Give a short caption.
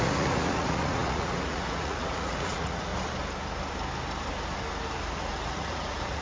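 Steady rumble of vehicles.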